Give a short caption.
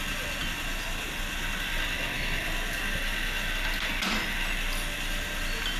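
Running scale model of a Mitsubishi marine diesel engine, its mechanism turning over with a steady whir and scattered clicks and knocks.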